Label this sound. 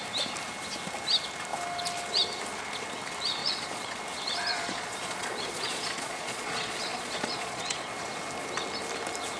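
bird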